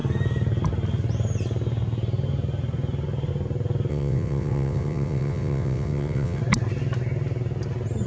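A steady low engine hum, like a motor idling, with a few sharp clicks, the loudest about six and a half seconds in, and short high chirps about a second in and again near the end.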